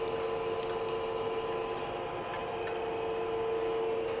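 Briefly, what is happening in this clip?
Engine lathe taking a heavy roughing cut in a solid 1045 steel bar, 0.375 inch deep at 10 thousandths per revolution: a steady whine from the running machine under load with the scraping of the tool, and occasional sharp ticks.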